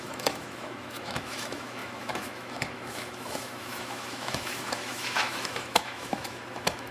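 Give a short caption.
Golden retriever puppy gnawing on a white chew bone: irregular crunching and clicking of teeth on the bone.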